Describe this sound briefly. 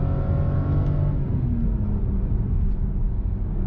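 Turbocharged 3.0-litre straight-six of a BMW 335i E93 with a straight-piped exhaust, driven hard: the engine pitch rises under acceleration and drops at shifts and lift-offs several times.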